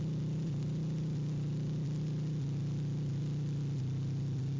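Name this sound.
hum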